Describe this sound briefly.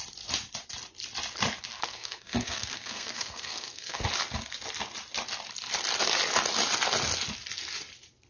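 Plastic shrink-wrap on a DVD case being picked at and torn off, crinkling and crackling in scattered bursts.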